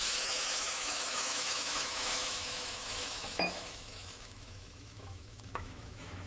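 Water hitting hot mustard oil and tempering spices in a kadai: a loud hiss and sizzle, strongest at the start, that dies down over about five seconds. The pan is being stirred with a wooden spatula, with a few light knocks against the pan.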